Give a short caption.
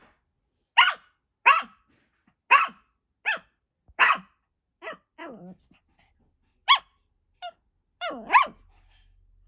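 Maltese barking over and over in short, sharp single barks, in bouts with brief pauses.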